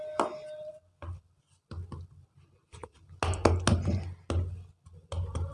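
Hands patting and pressing a ball of chilled biscuit dough flat on a floured board. A few soft thuds and rubbing sounds come, loudest a little past halfway.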